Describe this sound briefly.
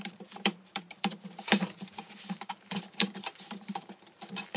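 Screwdriver working on a smoke detector's plastic base and parts.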